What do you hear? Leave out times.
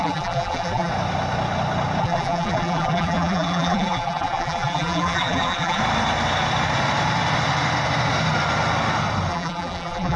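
2009 Freightliner Cascadia 125 tractor's diesel engine running just after a start, its note rising and falling in two louder stretches as the truck is driven off.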